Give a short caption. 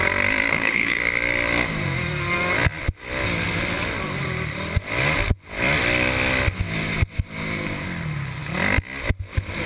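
Motocross dirt bike engine revving up and down over and over as it is ridden hard round the track, shifting and throttling between jumps and turns, with wind noise.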